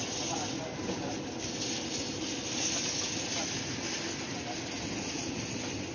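Steady kitchen background noise around a vertical shawarma broiler: an even rumble and hiss with a faint constant hum and faint voices underneath.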